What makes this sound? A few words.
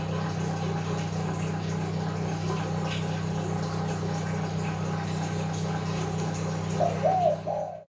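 dove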